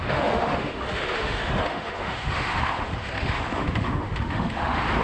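Water rushing and splashing along the hulls of a small sailing trimaran under way, in repeated swells, with wind buffeting the microphone in a low rumble.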